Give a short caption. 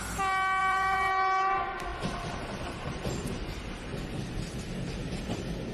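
Train running on rails with a steady rumble and clickety-clack of wheels over rail joints.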